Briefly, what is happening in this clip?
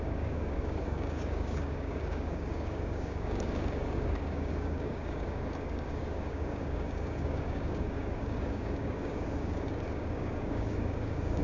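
Land Rover 4WD heard from inside the cab while driving on a dirt track: a steady engine drone under tyre and road rumble.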